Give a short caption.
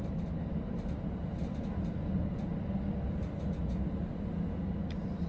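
Running noise heard inside a moving E233 series 3000 electric train car: a steady low rumble of wheels on the rails, with faint scattered ticks.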